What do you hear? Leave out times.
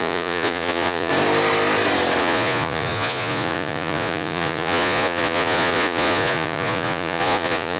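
Side-by-side UTV engine running under way, its pitch rising and falling again and again as the throttle is worked.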